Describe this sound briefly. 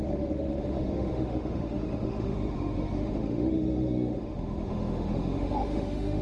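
Honda CBR1000RR Fireblade's inline-four engine pulling the bike along, its pitch climbing and falling with the throttle.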